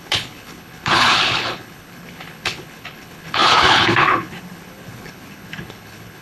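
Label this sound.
electric screwdriver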